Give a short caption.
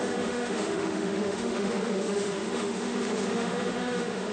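A swarm of honeybees buzzing in a steady drone of many overlapping wingbeats.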